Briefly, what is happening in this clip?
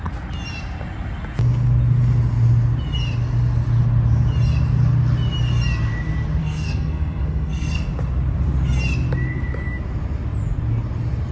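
An animal calling over and over.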